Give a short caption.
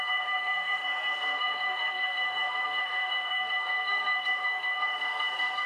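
Dutch automatic level-crossing warning bells ringing steadily with a fast, even ringing of several fixed tones. The crossing is closed: the barriers are down and a train is approaching.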